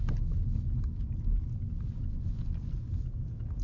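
Car cabin noise while driving: a steady low rumble of road and engine heard from the back seat, with a single sharp click about a third of a second in.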